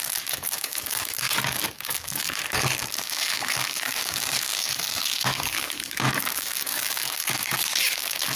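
Clear plastic shrink wrap being torn and peeled off a Blu-ray case, crinkling and crackling continuously, with a sharp snap right at the start.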